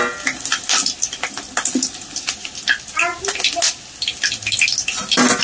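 A metal spoon clinks and scrapes in a kadhai as fried besan bhajiya are lifted out of hot oil. Irregular sharp ticks and pops come from the crackling frying oil.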